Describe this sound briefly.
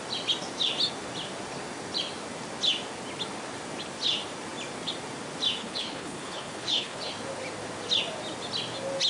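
Sparrows and finches chirping.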